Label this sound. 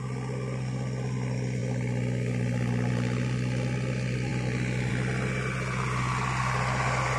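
tractor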